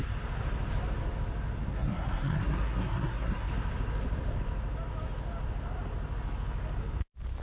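Wind buffeting the microphone outdoors: a steady low rumble with no pitch, dropping out for a moment near the end.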